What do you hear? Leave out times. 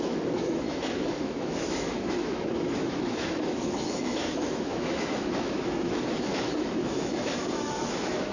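Coaches of an East Coast HST (InterCity 125) passing along a platform, a steady loud rumble with the wheels clattering over rail joints.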